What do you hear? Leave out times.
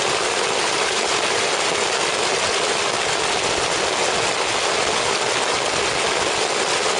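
Heavy rain pouring steadily onto flooded streets: a dense, even hiss of rain on standing water.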